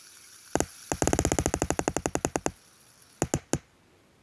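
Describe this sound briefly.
Red plastic fidget spinner knocking against the camera: a couple of single sharp clacks.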